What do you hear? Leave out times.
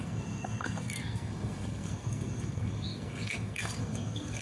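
Hands pulling and tearing at the dry sheaths and fibres on a young coconut-palm bonsai trunk, giving scattered crackling clicks and rustles.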